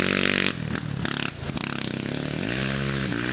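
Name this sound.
ATV engine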